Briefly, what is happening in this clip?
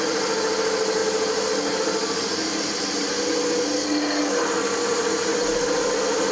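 Small metal lathe running with its chuck spinning a metal shaft while a turning tool cuts it: a steady motor whine over the hiss of the cut, the pitch shifting a few times.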